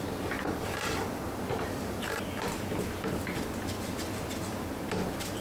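Hands working pretzel dough on a wooden tabletop, kneading and then rolling it into strips: soft, scattered knocks and taps of hands and dough on the wood, with one sharper knock about four and a half seconds in.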